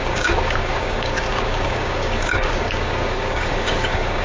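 Close-miked chewing of a mouthful of salad, with two sharp clicks about two seconds apart, the first about half a second in, and a few fainter clicks between.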